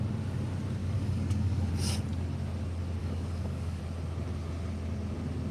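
Inside a moving car's cabin: a steady low rumble of engine and road noise, with a brief high rustle about two seconds in.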